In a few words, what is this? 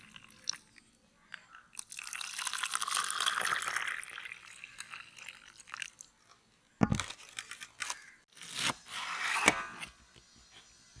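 blender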